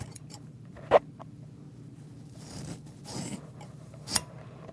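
Scissors snipping hair close to a binaural microphone: two sharp snips about three seconds apart, with a soft rustling and a few light clicks between them.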